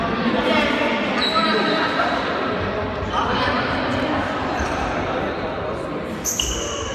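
A volleyball being struck twice near the end, with sneakers squeaking on the wooden gym floor as the rally gets going.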